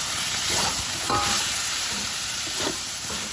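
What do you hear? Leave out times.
Petai beans and onion stir-frying in a wok: oil sizzling under an irregular series of metal spatula scrapes and knocks against the pan.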